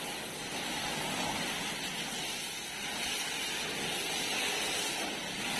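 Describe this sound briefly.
High-pressure water jet from a pressure-washer wand spraying against the metal arm and body of a JCB backhoe loader: a steady hiss and splatter.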